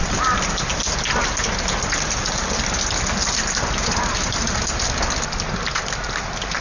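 Wet falling snow pattering on branches and ground: many scattered soft ticks over a faint hiss. There is a short dropout at the very start and a single louder bump about half a second in.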